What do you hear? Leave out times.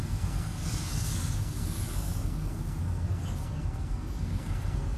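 Low steady rumble of a vehicle on the move.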